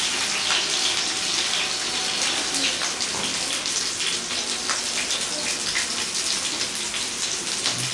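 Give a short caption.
Marinated fish pieces sizzling and crackling steadily as they shallow-fry in hot mustard oil on a tawa griddle.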